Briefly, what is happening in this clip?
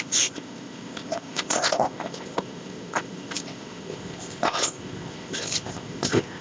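Metal hand weeding tool striking and scraping into mulch and soil as weeds are dug out, giving irregular sharp clicks and scrapes, sometimes in quick clusters.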